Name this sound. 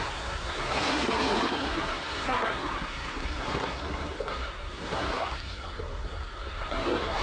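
waves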